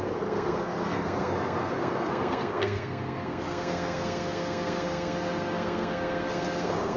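CNC punch press running: a steady mechanical hum with one sharp clack about three seconds in, followed by a whine of several steady tones lasting about four seconds while the sheet-feed worktable moves.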